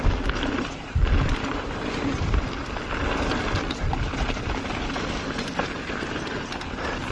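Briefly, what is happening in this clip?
Mountain bike riding fast down a rough dirt and gravel trail, heard from a camera mounted on the rider: tyres crunching over gravel and dry leaves, the bike clattering over bumps, and wind buffeting the microphone in low rumbling gusts.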